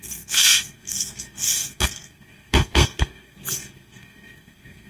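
A spoon scraping and stirring through creamy macaroni salad in a plastic tub, then several sharp knocks of the spoon against the tub about two to three seconds in.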